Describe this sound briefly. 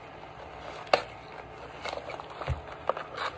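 Small paperboard box being opened by hand: light scraping and rustling of the card and flap.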